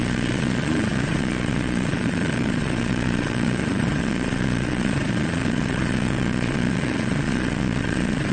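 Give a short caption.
Small gasoline engine on a floating gold dredge, running steadily at constant speed to drive the dredge's water pump, with an even low pulsing.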